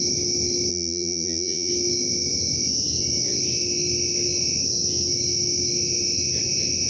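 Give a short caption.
Steady high-pitched chirring of crickets in a night insect chorus, over a low hum and a steady droning tone from industrial production machinery.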